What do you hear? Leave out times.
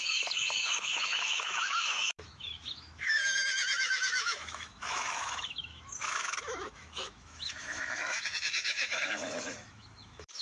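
Recorded animal calls from Google's 3D animals, changing at sharp cuts: a zebra calling first.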